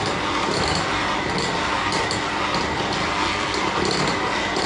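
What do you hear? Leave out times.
Bosch electric hand mixer running steadily, its beaters churning a thick walnut-and-biscuit batter in a glass bowl, with a constant motor whine and small irregular ticks on top.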